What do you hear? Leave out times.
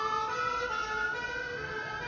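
Emergency sirens of an approaching fire engine and Garda vehicle, growing louder.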